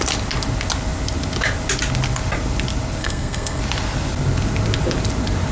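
Chopped coriander sprinkled by hand over baked cheese-topped potato rolls on a parchment-lined tray. Light, irregular ticks sound as the bits land on the paper and rolls.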